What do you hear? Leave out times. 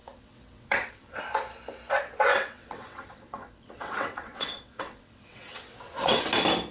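Pipe clamps being loosened and taken off a glued-up cutting board.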